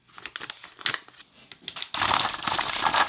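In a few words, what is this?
blender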